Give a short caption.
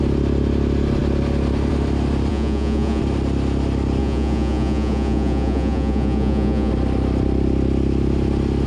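Yamaha Raptor 700 quad's single-cylinder four-stroke engine running under way at a steady road speed. The engine note holds fairly even, with small rises and falls in pitch.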